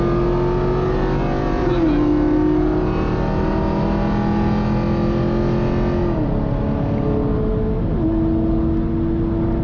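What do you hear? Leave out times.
Car engine pulling hard under acceleration, heard from inside the cabin.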